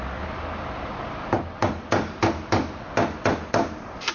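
Hammer striking sheet steel on a pickup body panel: eight sharp metallic strikes at about three a second, each ringing briefly, followed near the end by a fast crackle of short clicks.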